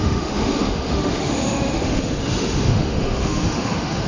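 Air ambulance helicopter running on the ground: a loud, steady rush of turbine and rotor noise, with high turbine whines that sink slowly in pitch.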